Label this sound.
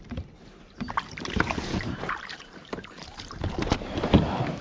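kayak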